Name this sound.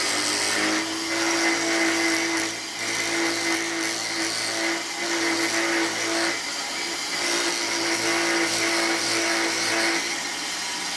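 router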